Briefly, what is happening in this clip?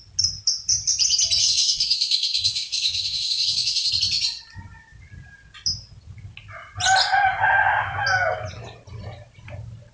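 Small birds chirping and twittering on and off.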